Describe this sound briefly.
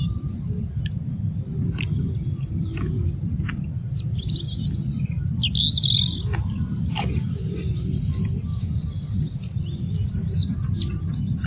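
Garden ambience.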